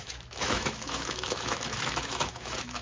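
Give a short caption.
Packaging crinkling and rustling as hands rummage through a shipping box, in a dense, irregular crackle.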